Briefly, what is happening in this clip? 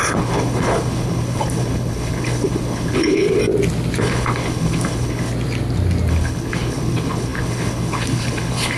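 A poodle chewing and crunching meat chunks from a ceramic bowl, with scattered sharp clicks as the pieces are bitten and knocked against the bowl.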